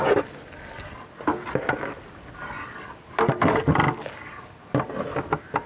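Metal ladle stirring chunks of chicken in thick masala in a large metal pot, with irregular knocks and scrapes of the ladle against the pot's side and bottom.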